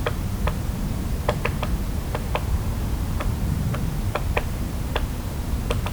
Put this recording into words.
the city, the country & me: january 4, 2014